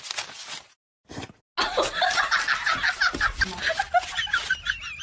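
Someone laughing in quick rhythmic bursts, over the rapid papery flutter of a wad of banknotes being riffled. A high wavering whine comes near the end.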